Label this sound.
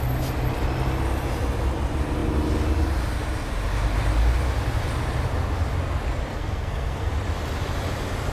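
truck engine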